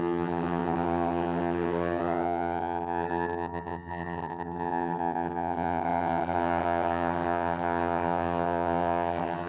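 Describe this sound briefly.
Fire engine siren wailing in slow cycles: the pitch sweeps up in a quick curve.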